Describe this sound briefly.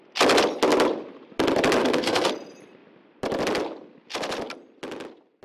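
M249 Squad Automatic Weapon light machine gun firing short bursts one after another, each burst trailing off in a ring of echo.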